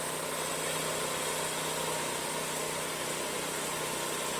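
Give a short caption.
The small gas engine of a portable band sawmill running steadily at an even speed as the mill cuts slowly along a log.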